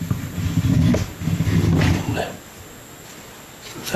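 Handling noise from a phone camera being moved and repositioned: low rubbing and rustling with a sharp click about a second in, dying away to quiet in the second half.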